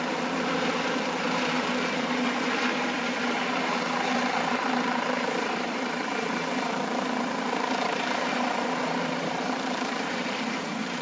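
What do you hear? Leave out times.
Bell helicopter hovering with a heavy load slung on a long line: a steady drone of rotor and engine with a steady pitched hum.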